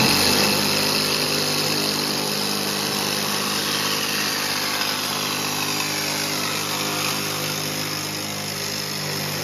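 Cordless reciprocating saw running steadily as it cuts through a metal intake tube, stopping near the end.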